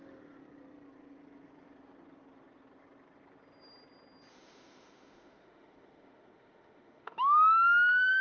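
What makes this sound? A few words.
siren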